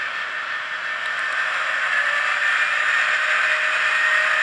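Sound decoder in an N gauge Graham Farish Class 70 model diesel locomotive, playing the diesel engine sound through a tiny microcube speaker: a thin, steady engine drone with a high tone through it and no bass, growing louder about two seconds in.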